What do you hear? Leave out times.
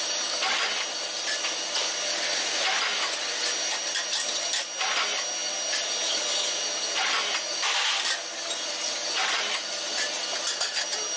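Sheet-metal shop at a press brake: a steady machine hum with irregular scrapes and light metallic knocks as sheet metal is handled.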